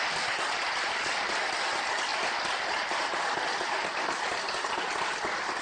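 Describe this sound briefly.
Large audience applauding, steady and loud throughout.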